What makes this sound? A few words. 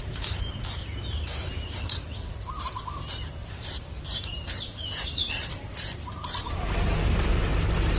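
spray can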